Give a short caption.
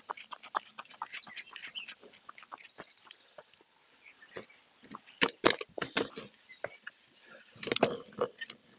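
Bicycle ride sped up to double speed.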